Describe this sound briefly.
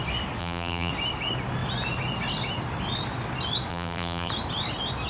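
Lakeside bird chorus: black swans and other waterbirds calling, with smaller birds chirping in quick runs of notes, over a steady low rumble of distant traffic.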